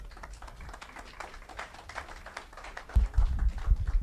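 A small audience clapping: dense, irregular claps at moderate level. About three seconds in, a heavy low thump and rumble from a microphone being handled.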